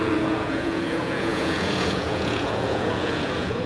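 A pack of sport race trucks running at racing speed through a turn, several engines overlapping in one steady, loud engine note.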